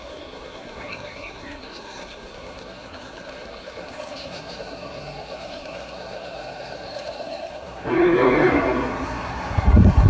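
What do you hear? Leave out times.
G-scale model locomotives running, with a steady hum of motor and engine sound.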